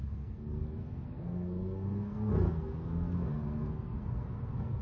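Alfa Romeo Giulia Quadrifoglio's twin-turbo V6 accelerating, its note rising and then stepping down as it shifts gear, with a sharp burst about halfway through.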